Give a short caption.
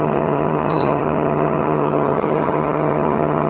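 Ailipu ALP-12 induction cooktop running with a steady whir and hum.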